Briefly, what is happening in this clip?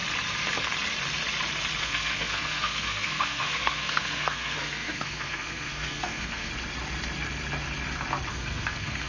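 Whole chicken sizzling and crackling in a covered pot.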